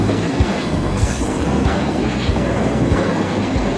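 Freight cars of a passing train rolling by: steel wheels rumbling steadily and clacking over rail joints, with a brief high hiss of wheel noise about a second in.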